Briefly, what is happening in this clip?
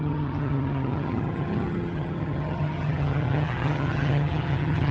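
A propeller aeroplane flying overhead.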